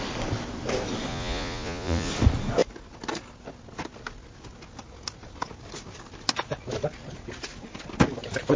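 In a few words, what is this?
car interior trim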